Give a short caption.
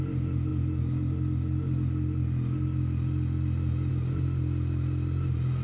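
BMW K1300R inline-four engine idling through an Arrow aftermarket exhaust, a steady, even exhaust note with no revving.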